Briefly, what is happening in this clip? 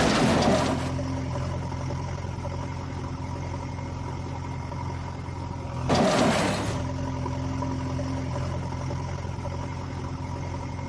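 A vehicle engine idling steadily.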